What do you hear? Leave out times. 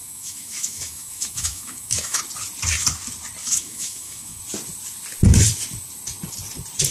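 Handling noise from a BMW E46 front strut assembly (coil spring, top mount, strut tube) on a wooden workbench: light scattered clicks.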